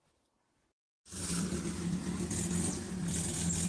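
Car engine revving hard at high revs, loud and sustained, cutting in abruptly about a second in after a near-silent start.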